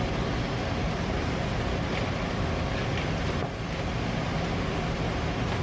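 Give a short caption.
Dishes and utensils clattering and knocking at a stainless-steel sink, scattered sharp clinks over a steady background of machinery noise.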